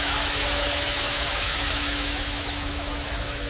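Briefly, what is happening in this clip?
Ornamental fountain jets spraying and falling into a pool.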